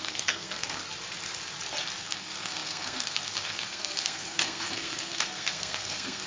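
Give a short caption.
Potato pieces, onion and crushed garlic sizzling steadily in hot oil in a wok, stirred with a metal spoon that scrapes and clicks against the pan now and then.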